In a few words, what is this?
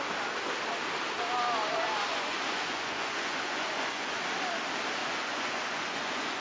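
waterfall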